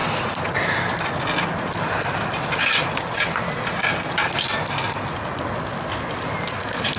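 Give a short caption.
Log bonfire burning: a steady rush of flame with scattered sharp crackles and pops.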